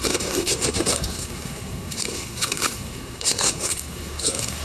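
Metal garden hand trowel chopping and scraping into the dry, crusted soil of a fire ant mound, a string of faint, irregular scrapes and crunches.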